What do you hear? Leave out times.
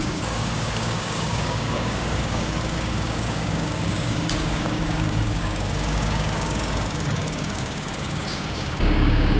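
John Deere 6930 tractor's six-cylinder diesel running steadily, heard from inside the cab.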